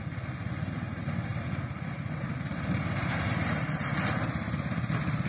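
Small engine of a miniature semi-truck go-kart running as it drives on a dirt path. It gets louder about two and a half seconds in as the kart comes close, with a rushing noise from its wheels on the dirt.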